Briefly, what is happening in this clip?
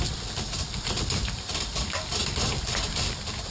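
Bicycle rolling along a concrete sidewalk, heard from a bike-mounted camera: a steady low rumble of wind and tyres, scattered light clicks and rattles from the bike and trailer over the pavement, and a steady high hiss.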